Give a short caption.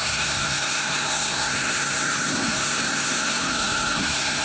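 Rotary tool (Dremel) spinning a reinforced cut-off disc and grinding into the metal plier jaw of a multitool: a high whine with a hiss, its pitch wavering as the disc is pushed into the cut.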